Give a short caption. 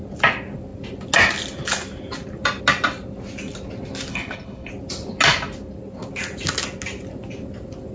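Garlic cloves being trimmed with a small knife and peeled by hand over a wooden cutting board: scattered, irregular sharp clicks and taps.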